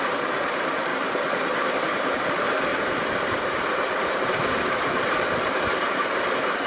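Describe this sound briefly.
Farm machinery running steadily: a conveyor loading granular mineral fertiliser from a silo, and a John Deere 6105R tractor's diesel engine idling. The sound changes abruptly several times.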